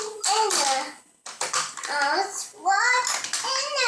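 A toddler babbling: a string of short, high-pitched wordless voice sounds with rising and falling pitch.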